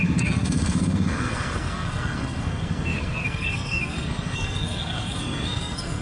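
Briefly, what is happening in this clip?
Roadside street ambience: a steady low traffic hum, with a bird calling in three short runs of three or four quick rising-and-falling chirps.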